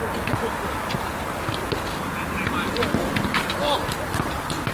monheim, sportplatz, fussballtraining
soccer training on a sunday morning
project: :resonanzen - neanderland soundmap nrw: social ambiences/ listen to the people - in & outdoor nearfield recordings
18 April, 13:36